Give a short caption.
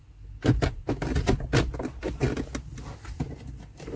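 Plastic trim clicking and knocking as the instrument cluster surround is pressed down onto the dashboard and its clips snap into place, in a string of irregular clicks with one sharp knock.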